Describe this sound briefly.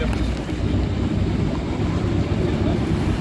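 Diesel bus engines running close by.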